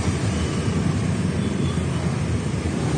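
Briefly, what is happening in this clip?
Low, steady rumble of motorbike traffic mixed with wind on the microphone, heard while moving along a busy street.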